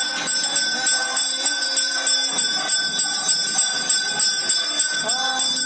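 Temple bells ringing continuously in a quick, even pulse of about four strokes a second during the lamp offering (aarti), with voices underneath.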